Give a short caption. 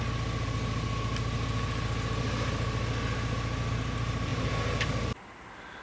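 A vehicle engine idling steadily close by.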